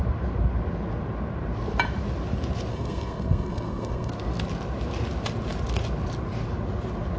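Plastic bubble wrap crinkling and crackling in short scattered bursts as hands handle it, with a single sharp click about one and a half seconds in.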